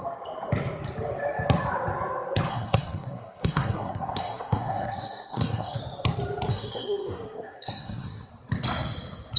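Basketballs bouncing on a hardwood gym floor: irregular thuds, some in quick runs, echoing in the large hall.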